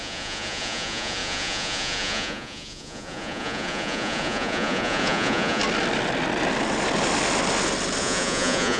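Oxyacetylene welding torch flame hissing steadily. The hiss dips briefly about two and a half seconds in, then returns a little louder and brighter as the flame is turned from a yellow acetylene flame to a blue oxyacetylene flame.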